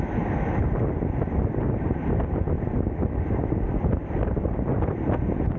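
Wind buffeting the microphone: a loud, steady, rumbling rush with no break.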